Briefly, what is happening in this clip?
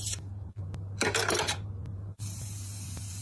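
Kitchen cooking sounds: a series of sharp knocks.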